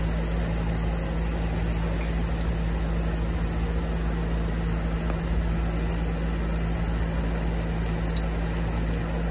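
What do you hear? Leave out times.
Rib-eye steak sizzling steadily in hot oil in an electric skillet set to 400°F, searing just after being laid in the pan.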